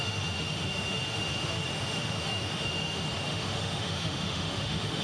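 Jet truck's jet engine running steadily at full blast with its exhaust flame on a car: a loud, even rush with a steady high whine.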